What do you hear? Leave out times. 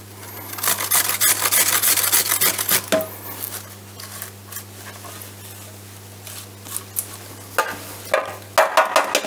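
Raw peeled potatoes grated by hand on a stainless steel box grater.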